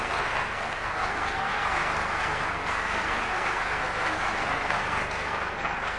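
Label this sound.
audience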